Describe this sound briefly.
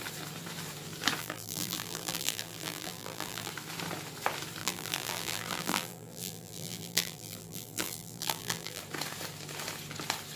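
Powdery gym chalk blocks crushed and crumbled in bare hands: dense, continuous crackling crunches, with a few sharper snaps as chunks break apart.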